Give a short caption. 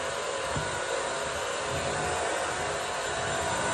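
Bissell CrossWave wet-dry floor cleaner running, vacuuming and washing a hard floor at once.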